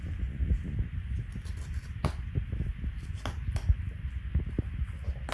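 A low rumble on the microphone with a few sharp clicks and taps through it. The rumble stops suddenly near the end.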